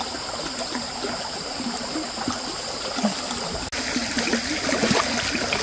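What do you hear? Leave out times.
Water flowing steadily, a rushing stream-like sound.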